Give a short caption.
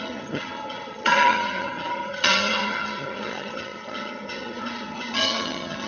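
Church bells ringing in an irregular peal.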